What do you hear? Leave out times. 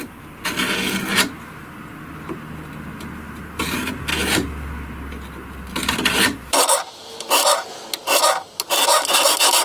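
Flat hand file rasping across a steel knife blade's bevel in steady strokes, with a few short breaks.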